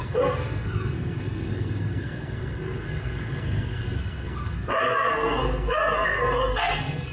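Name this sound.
dog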